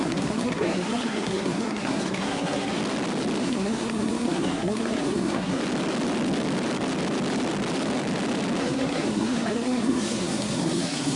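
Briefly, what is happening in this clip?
Steady wind roar buffeting the camera microphone of a motorcycle at highway speed, with the Triumph Trident 660's three-cylinder engine running at a constant cruise underneath.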